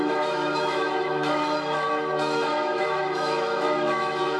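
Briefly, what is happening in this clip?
Church bells from a ring of four bronze bells cast by Rüetschi in 1888 and tuned to an E-flat major chord (E-flat, G, B-flat, E-flat), swinging and striking in a continuous, overlapping peal.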